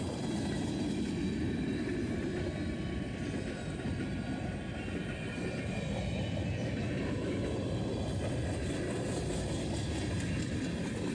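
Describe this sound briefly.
Freight train cars, centerbeam flatcars and boxcars, rolling past close by: a loud, steady noise of steel wheels running on the rails.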